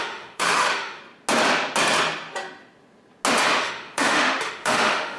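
Hammer blows on 18-gauge sheet steel held over a steel pipe, pounding a curve into a repair panel freehand. There are about eight blows at uneven intervals of half a second to a second, each clanging and ringing out briefly, with a few quicker strikes near the end.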